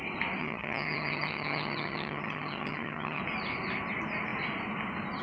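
A small bird calling in quick runs of short, falling chirps, the longest run about a second in, over a steady background hiss.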